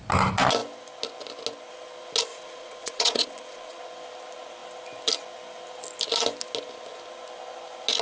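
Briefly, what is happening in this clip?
Wooden ice cream sticks clicking and clacking against each other and the tabletop as they are handled and laid out.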